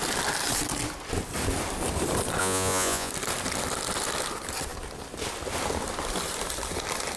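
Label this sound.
packing paper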